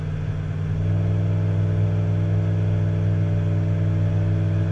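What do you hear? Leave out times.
Tow vehicle's engine running steadily while driving.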